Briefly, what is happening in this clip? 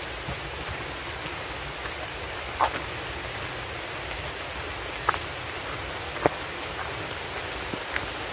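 Steady rain falling, with occasional sharp taps from larger drops scattered irregularly through it.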